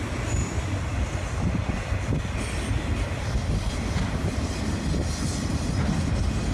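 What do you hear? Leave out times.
CSX freight train of autorack cars rolling past: a steady rumble of steel wheels on the rails with scattered sharp clanks.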